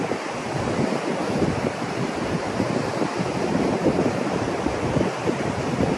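Wind blowing over the microphone in uneven gusts, with surf washing on the shore.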